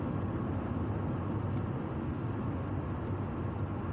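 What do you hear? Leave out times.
Steady road and engine noise inside a car's cabin while it is being driven: a constant, even rumble with no breaks.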